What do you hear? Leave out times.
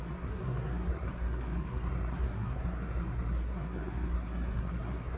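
Inside a Siemens S70 streetcar standing or barely moving: a steady low rumble with a constant electrical hum from the car's onboard equipment, unchanging throughout.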